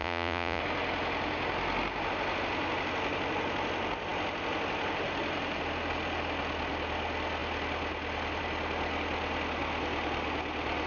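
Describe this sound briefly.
T-40 tractor's diesel engine running steadily, its low note shifting a few times as the engine speed changes.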